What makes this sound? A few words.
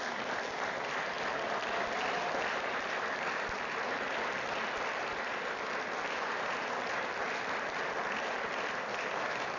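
applause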